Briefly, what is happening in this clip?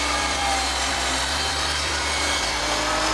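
DeWalt miter saw running steadily at full speed.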